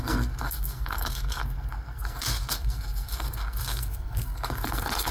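Light, irregular clinks and rattles of a thin gold-tone metal chain necklace with small metal clover charms being handled and moved on a table.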